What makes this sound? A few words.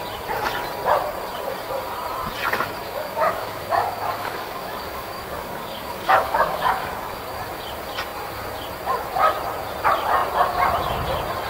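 dog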